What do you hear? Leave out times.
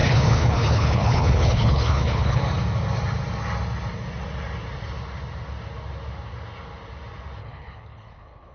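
Train rolling past, its wheels clicking over the rail joints.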